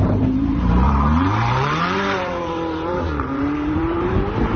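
Sports car engine revving hard as the car accelerates away. The pitch climbs for about two seconds, dips and wavers, then rises again near the end.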